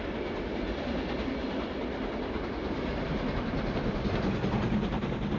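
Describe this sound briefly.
Two Victorian Railways steam locomotives working hard up a 1 in 50 grade, with rapid, steady exhaust beats. The K-class engine's chuffing passes close by, and the sound eases as the red passenger carriages roll past.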